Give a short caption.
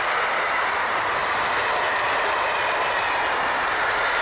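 Freight train of container and tank-container wagons rolling past close by, a loud steady rolling noise of wheels on rail with faint high wavering tones from the wheels.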